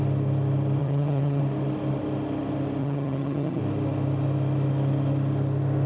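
Tractor engine running steadily under load, powering a 12-foot Woods Turf Batwing rotary mower cutting grass, a constant engine-and-blade hum. The pitch dips slightly for a moment about one and a half seconds in.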